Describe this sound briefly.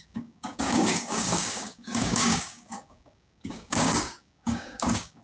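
A large cardboard box being handled and opened: irregular scraping and rustling of the cardboard and tape, with a few knocks as it is shifted and laid down.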